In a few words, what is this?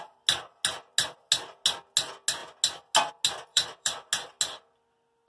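hammer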